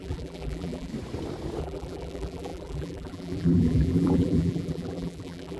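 Thunder rumbling low, with a sudden louder peal about three and a half seconds in that rolls away over the next two seconds.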